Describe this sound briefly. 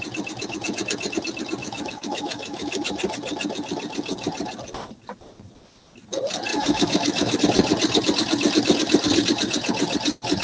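Pfaff sewing machine free-motion quilting through a padded quilt.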